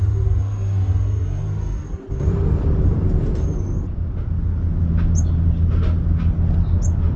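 Outdoor ambience: a steady low background rumble with a few short, high bird chirps, the clearest about five and six and a half seconds in. The background changes abruptly a little over one and a half seconds in.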